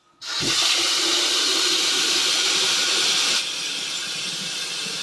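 Kitchen mixer tap turned on about half a second in, water running steadily from it into a pot; the sound drops a little past halfway.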